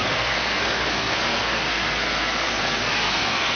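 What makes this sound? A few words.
thunderstorm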